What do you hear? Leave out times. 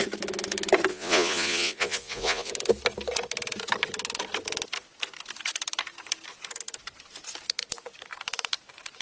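Claw hammer tapping small nails into wood, many quick light strikes in irregular runs, with knocks of wooden slices and planks being set in place.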